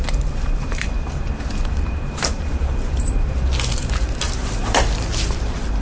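Footsteps on hard ground: a few sharp, irregular steps, the loudest about four and a half seconds in, over a steady low rumble.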